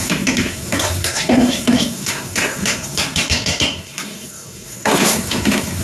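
Kitchen dishes and metal utensils clinking and clattering in a quick irregular run of light knocks, then a short pause, a brief scraping rush and a few more clinks near the end.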